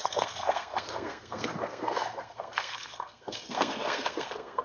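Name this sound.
waves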